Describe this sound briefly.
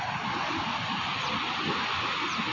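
Steady rush of a fast mountain river running white over rocks, with wind buffeting the microphone in a low, uneven rumble.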